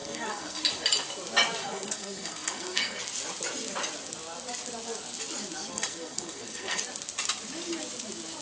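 Rice, garlic and diced wagyu frying on a teppanyaki steel griddle, a steady sizzle. A metal spatula and fork clink and scrape against the steel plate a few times as the food is stirred.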